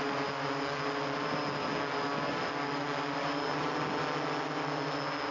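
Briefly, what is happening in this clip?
MikroKopter hexacopter's six electric motors and propellers running steadily in flight, heard close up from the camera on its frame: a drone of several pitches with a thin high whine on top, the pitches wavering slightly as the craft holds its course.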